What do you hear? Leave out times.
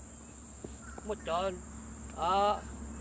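A steady, high-pitched insect drone runs throughout. Over it come three short stretches of a person's voice.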